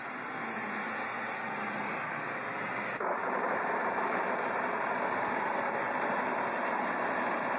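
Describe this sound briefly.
Clausing Model 2224 drill press running: a steady whirring hiss from its motor and belt drive.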